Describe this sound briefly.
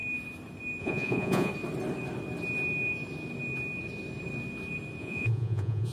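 Workshop machinery noise.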